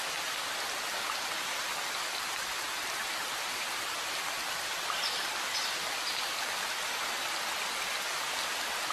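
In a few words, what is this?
rain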